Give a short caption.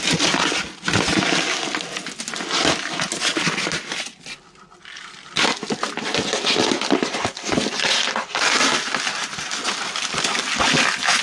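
Plastic sheeting being crinkled and pulled off the wooden ends of shelf supports set in a clay wall: irregular crackling and rustling.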